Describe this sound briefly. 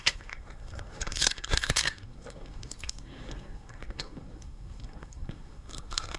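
Cooked crab claw shells cracking as they are broken open by hand and bitten, with crunching and chewing. Many sharp snaps throughout, with a few louder spells of crunching.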